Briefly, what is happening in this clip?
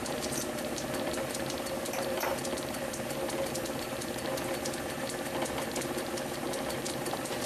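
Small metal lathe running steadily, its motor and gear train giving a constant whine and hum, with a few short clicks along the way.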